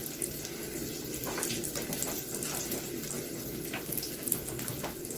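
Flour-coated cauliflower frying in a pan of hot oil: a faint, steady sizzle with scattered crackles.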